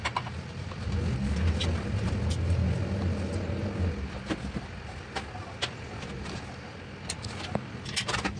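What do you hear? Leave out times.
Sharp clicks of pliers cutting and handling a wire at a ceiling fan's mounting. After an abrupt cut, scattered small clicks and taps of work on the fan follow over a low steady rumble.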